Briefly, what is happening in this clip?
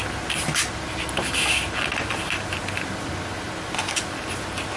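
Pages of an album photobook being turned and handled by hand: a series of short paper rustles and flaps.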